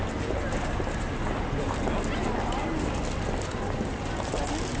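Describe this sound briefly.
Busy pedestrian street ambience.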